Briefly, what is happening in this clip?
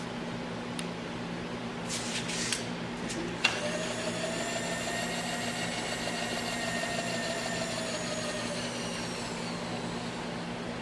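Bridgeport vertical milling machine running with a steady electric hum, with a few scattered clicks.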